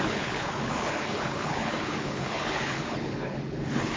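Electric wall-rendering machine running on its mast: a steady mechanical hum under a loud hiss, the hiss dipping briefly about three seconds in.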